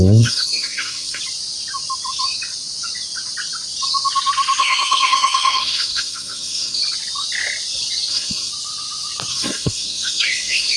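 Tropical forest ambience: a steady high insect drone, with several wild birds calling over it. The birds give short chirps, a rapid trill of about a dozen even notes lasting two seconds about three and a half seconds in, and a few quick falling whistled notes. Near the end the sound breaks off abruptly and gives way to rustling.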